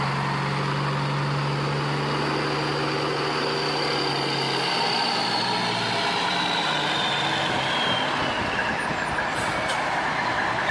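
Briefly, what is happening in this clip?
Heavy vehicle engine running, its pitch shifting up and down.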